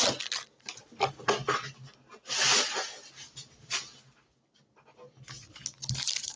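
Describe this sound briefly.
A trading-card blaster box being torn open and its foil packs pulled out: a long run of ripping, crinkling wrapper and cardboard rustling with sharp crackles.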